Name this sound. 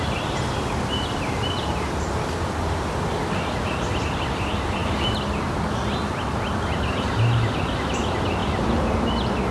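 bird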